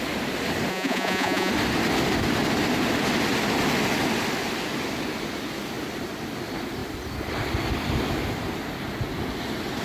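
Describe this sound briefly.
Small Mediterranean waves washing up a sandy beach.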